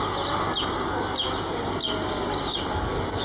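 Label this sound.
bird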